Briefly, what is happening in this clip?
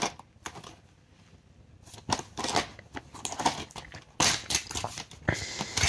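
A plastic DVD case being handled and opened: a run of sharp plastic clicks and snaps with rustling in between.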